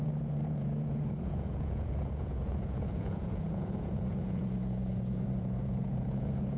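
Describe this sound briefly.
Yamaha MT-09 Tracer's three-cylinder engine running through an Akrapovic titanium exhaust while riding. The engine note holds steady for stretches and shifts pitch a few times.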